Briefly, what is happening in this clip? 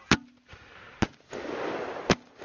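Fireworks going off on the ground: about eight sharp bangs at uneven intervals.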